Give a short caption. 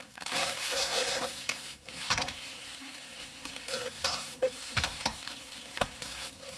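Fried rice with tuna and vegetables sizzling in a wok while a metal spatula stirs and tosses it, with repeated scrapes and clicks of the spatula against the pan.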